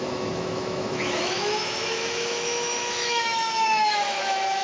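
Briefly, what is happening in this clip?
A dust-extraction vacuum runs steadily through its hose.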